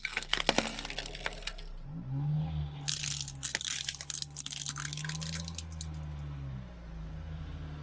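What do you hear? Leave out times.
A car tyre rolls onto objects on a bed of nails and crushes them.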